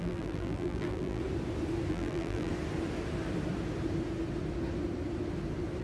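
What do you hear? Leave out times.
The rear-mounted Scania OC9 five-cylinder diesel engine of a Scania K250 UB city bus running steadily, heard from inside the passenger cabin.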